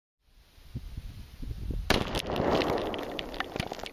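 A .30-06 armor-piercing rifle round fired into a log target, heard from near the target: one sharp, loud crack about one and a half seconds in, followed by scattered crackling clicks that fade over the next two seconds.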